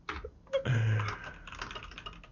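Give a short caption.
Typing on a computer keyboard: a run of quick, uneven key clicks.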